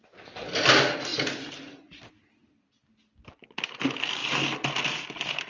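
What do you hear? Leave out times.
Food packaging rustling and crinkling in two long stretches.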